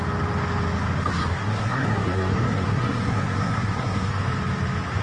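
Hitachi ZX200-3 hydraulic excavator's diesel engine running steadily under hydraulic load as the boom and bucket are worked, with faint hydraulic whine now and then.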